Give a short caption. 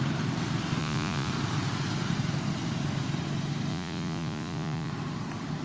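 A motor vehicle passing on the road.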